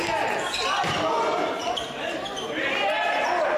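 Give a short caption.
Handball match in a sports hall: players and spectators shouting and calling over one another, with a handball bouncing on the court floor now and then, all echoing in the hall.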